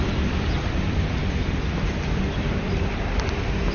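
Wind rumbling on the microphone over the faint, steady drone of a distant RC Cessna 182 model plane's motor in flight.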